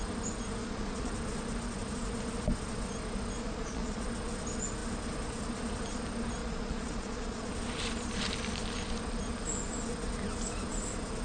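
Bees buzzing, a faint steady low hum. A single sharp click about two and a half seconds in.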